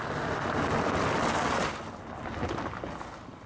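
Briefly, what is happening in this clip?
A car drives past.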